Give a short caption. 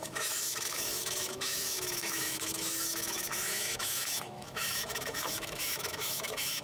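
Hand sanding of padauk and merbau hardwood with 320-grit sandpaper.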